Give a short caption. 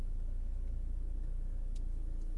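A car's engine running steadily, heard from inside the cabin as an even low rumble.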